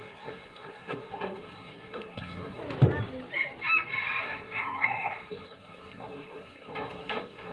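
A rooster crows once, starting about three and a half seconds in and lasting about two seconds, just after a single loud thump. Around it come light taps and scrapes of a stick stirring bird lime in a small tin can on a gas burner.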